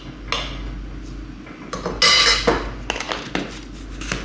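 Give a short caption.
A spoon clinking and tapping against a bowl as dry seasonings are added to a breading mix.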